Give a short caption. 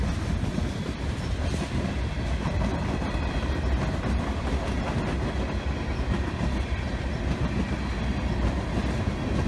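Mixed freight train rolling past at close range: a steady, loud rumble and rattle of freight car wheels on the rails.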